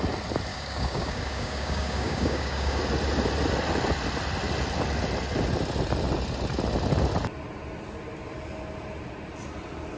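Street noise with vehicle traffic, a steady rumble with passing sounds. About three quarters of the way through it cuts abruptly to a quieter, steady background hum.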